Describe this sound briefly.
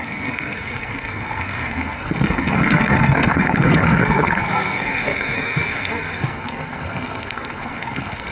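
Scuba diver breathing underwater through a regulator.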